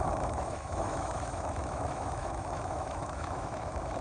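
Steady wind buffeting the microphone, with a hiss of open water.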